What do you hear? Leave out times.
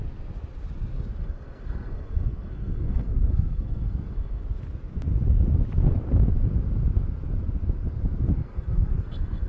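Gusty wind buffeting the microphone as a low rumble that rises and falls, with road traffic on the highway.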